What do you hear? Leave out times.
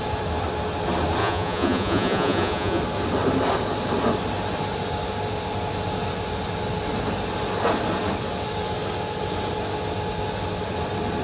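Hot-water pressure washer spraying, a steady hiss of the jet with a constant hum underneath.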